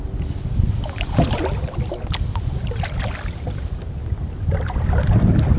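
Water splashing and dripping around a paddled kayak, with small splashes and drips about one to four seconds in. Wind rumbles on the bow-mounted microphone and grows louder near the end.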